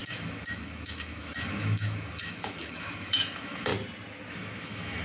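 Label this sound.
spoon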